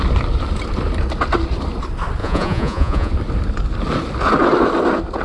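Wind buffeting the microphone as a mountain bike rolls fast down a bumpy dirt trail, the bike rattling and knocking over the ruts, with a louder rough noise about four and a half seconds in.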